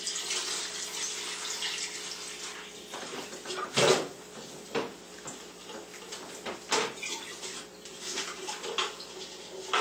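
Water poured from a jug into a large glass jar, splashing in as it fills, with several short knocks and clinks in between.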